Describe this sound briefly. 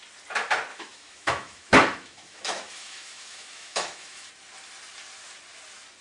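Diced potato and crushed chilli frying in a pan with a steady sizzle, broken by sharp knocks and clatters of kitchen pans and utensils.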